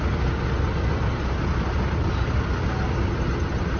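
Truck engine running with a steady low rumble, heard from inside the cab.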